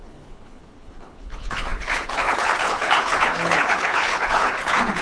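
Audience applauding: many hands clapping together, starting about a second in.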